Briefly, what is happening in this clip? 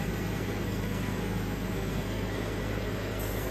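Tipper truck's diesel engine running steadily.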